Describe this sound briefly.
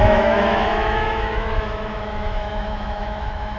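DJI Phantom 2 quadcopter's four motors and propellers whining.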